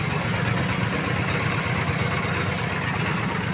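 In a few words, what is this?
stationary engine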